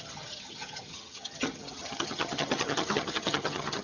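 Food sizzling in a stainless steel frying pan on a gas stove while a utensil is stirred and scraped against the pan, giving many sharp clicks that come thicker in the second half.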